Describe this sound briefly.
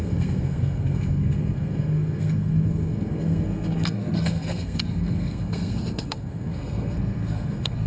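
Steady low rumble of a running motor.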